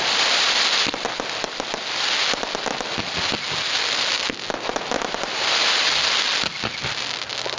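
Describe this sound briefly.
Fireworks display: multi-shot cakes firing in quick succession, rapid sharp bangs of launches and bursts mixed with repeated patches of crackle and hiss from gold crackling stars.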